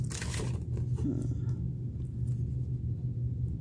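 Clear plastic stamp packaging crinkling as it is handled, in two short rustles in the first couple of seconds and then a few faint ticks, over a steady low hum.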